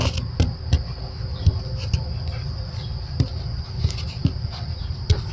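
Irregular knocks, clicks and rustles as a weed is pulled out by hand and the phone is handled close to the microphone. A steady high-pitched insect-like trill continues in the background.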